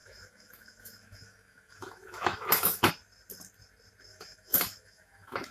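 Hard plastic parts of a Manto AIO 80W vape pod mod clicking and clattering as the case is pulled apart by hand. A burst of rattling comes about one and a half to two and a half seconds in, followed by a few single clicks.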